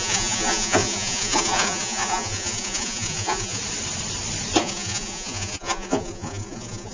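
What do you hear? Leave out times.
Onion-tomato masala sizzling in a frying pan while a slotted spatula stirs and scrapes through it.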